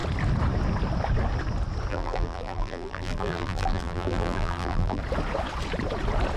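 Kayak paddling: paddle blades dipping into calm water and dripping, with water splashing and lapping along the hull in a steady wash of small irregular splashes.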